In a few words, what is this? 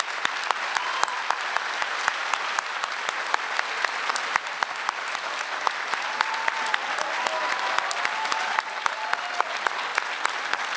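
applause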